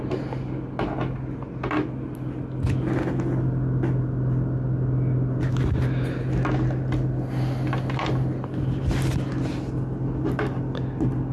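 A small plastic Luke Skywalker action figure handled on a wooden desk: scattered light clicks and taps, the sharpest about six and eight seconds in, over a steady low hum.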